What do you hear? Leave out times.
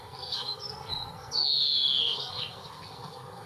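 European greenfinch calling.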